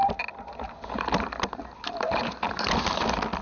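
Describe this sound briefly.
Bicycle clattering over rough, overgrown trail ground: a jumble of rattles and sharp knocks from the bike.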